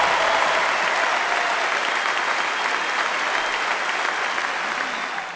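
A large audience applauding: dense, steady clapping that slowly weakens, then cuts off abruptly just before the end.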